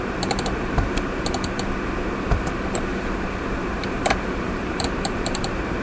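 Light clicking of a computer mouse and keyboard, mostly in short quick runs of three or four clicks with a few single clicks between, over a steady low hum.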